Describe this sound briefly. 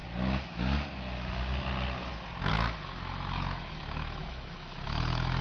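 Off-road 4x4 pickup engine revving in repeated short bursts as it crawls over rough ground.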